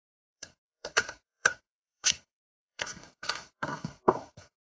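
Small clicks and knocks of a screwdriver, small screws and a plastic switch box being handled on a wooden workbench as the box is unscrewed and opened. Scattered single clicks at first, then a quicker run of knocks in the second half.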